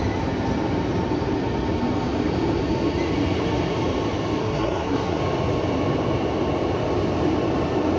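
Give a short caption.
Bombardier Talent 2 electric multiple unit running along the platform, its motor hum slowly gliding in pitch over steady running noise, with a few faint brief squeals from the wheels.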